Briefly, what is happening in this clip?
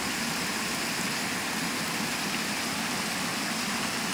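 Shallow water rushing steadily down a sloping concrete spillway, an even, unbroken rush.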